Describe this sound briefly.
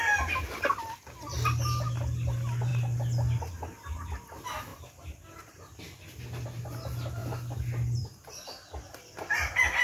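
Heritage chickens clucking while they feed.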